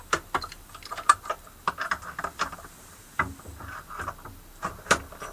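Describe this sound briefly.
Scattered light metallic clicks and clinks of steel nuts, washers and bolts being handled and fitted onto a bench vise's mounting bolt.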